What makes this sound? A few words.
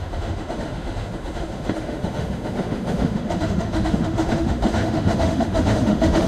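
steam train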